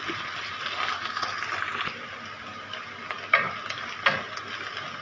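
Chopped pickled radish sizzling in oil in a nonstick pan while a wooden spatula stirs it. The hiss is steady, with small scraping clicks of the spatula against the pan and two louder knocks in the second half.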